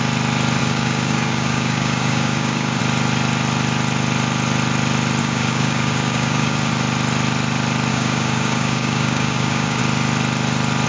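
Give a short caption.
Pump motor running steadily as it drives liquid through a Liquid Controls M-7-1 flow meter and a master meter under calibration.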